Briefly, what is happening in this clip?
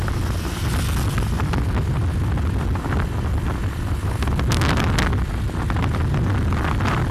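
Wind buffeting the phone's microphone on a moving motorcycle, a loud steady low rumble crackling with gusts, over the noise of the motorcycle and road traffic.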